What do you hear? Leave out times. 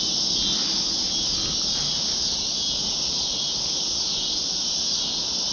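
Steady high-pitched chorus of insects.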